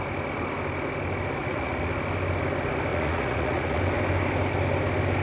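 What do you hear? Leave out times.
Several diesel locomotives at the head of a container freight train, their engines running as the train approaches.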